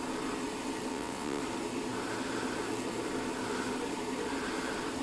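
Steady mechanical hum of a running machine, with a low drone that comes in about two seconds in and fades before the end.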